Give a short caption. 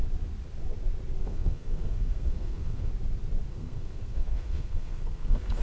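Wind noise on the microphone and small waves lapping against a bass boat's hull, with a few scattered clicks and knocks.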